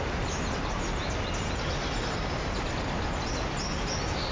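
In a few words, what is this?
bird chirps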